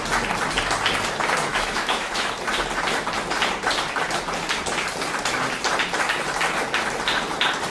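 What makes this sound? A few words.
applause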